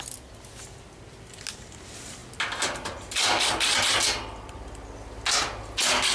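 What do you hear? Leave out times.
A cordless drill runs in about five short bursts, driving the screws out of the top fan grille of a central air-conditioner condenser, over a steady low hum.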